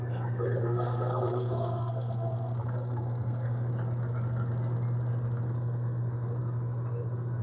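Pasta roller running with a steady low hum as the dough sheet goes through it. The hum grows louder just after the start, then holds level.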